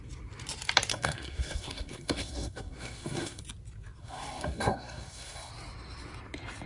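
Pages and cover of a hardcover picture book being opened and turned by hand: a series of short paper rustles and scrapes that die away about four and a half seconds in.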